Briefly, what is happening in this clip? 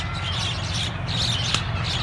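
Low, steady rumble of an approaching diesel locomotive working hard under black exhaust smoke, with birds chirping and squawking over it.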